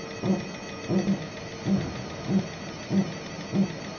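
Electric drill turning a geared pull-back rig, with a steady high whine and a regular low knock about every two-thirds of a second.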